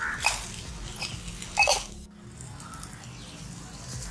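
Wood and charcoal fire under spit-roasting whole chickens crackling, with a few sharp pops in the first two seconds; after that only faint outdoor background.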